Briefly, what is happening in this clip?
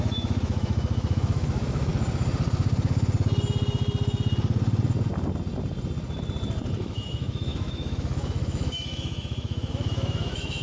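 Motorbike engine and road rumble while riding through busy street traffic, with the horns of surrounding vehicles honking in short beeps again and again.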